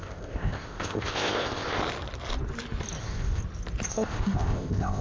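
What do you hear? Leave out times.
Plush toys with paper tags being gathered and carried close to a body-worn microphone: rustling and rubbing.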